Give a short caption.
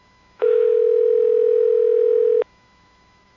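Telephone call being placed: three short keypad (touch-tone) beeps.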